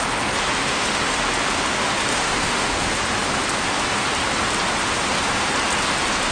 Heavy Rain
rain, nature, thunder